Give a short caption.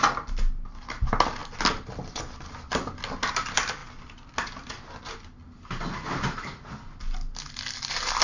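2023-24 Upper Deck Series 1 hockey card packs being ripped open, the wrappers tearing and crinkling and the cards handled, in a busy run of short rustles and clicks.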